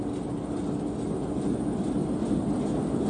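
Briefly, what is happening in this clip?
British Rail Class 11 diesel-electric shunter, with an English Electric six-cylinder engine, running as it moves slowly along the track. Its steady engine hum grows gradually louder as it draws near and comes alongside.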